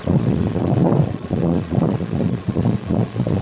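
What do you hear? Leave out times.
Wind buffeting a camcorder microphone: a loud, uneven rumble that rises and falls in gusts.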